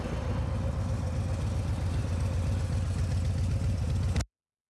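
Harley-Davidson Breakout FXBRS's Milwaukee-Eight 114 V-twin idling through a Jekill & Hyde all-stainless exhaust with catalyzer: a loud, thick, low pulsing note. The sound cuts out for about half a second near the end.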